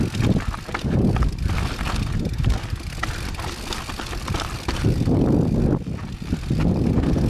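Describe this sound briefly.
Rocky Mountain 790 MSL mountain bike riding fast down a loose, stony trail: the tyres crunch over gravel and rock and the bike rattles and knocks on the bumps, over a constant low rumble that swells and eases as the trail changes.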